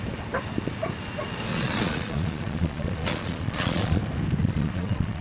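Steady low rumble of wind and road noise while cycling along a street with traffic. A brief hiss comes about one and a half seconds in, and two sharp clicks about half a second apart follow past the middle.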